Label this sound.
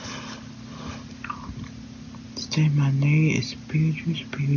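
voice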